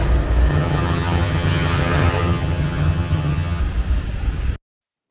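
Car engine running with a steady low rumble. The sound cuts off suddenly about a second before the end.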